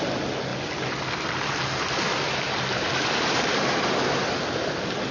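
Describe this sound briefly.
Small waves washing against the shore.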